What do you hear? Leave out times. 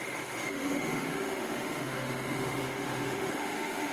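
Metal lathe running, its cutter taking light finishing passes on a welded-on sleeve over a rifle barrel: a steady motor hum with a hissing cut on top.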